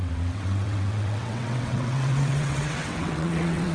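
UAZ 469 off-roader's engine revving up steadily and then holding at high revs as the vehicle pulls out of deep mud. From about halfway it is joined by a rising rush from the spinning wheels churning mud.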